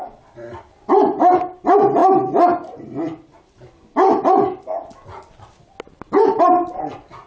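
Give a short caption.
Dog barking in three bouts.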